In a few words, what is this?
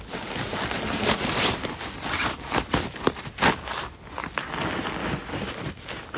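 rustling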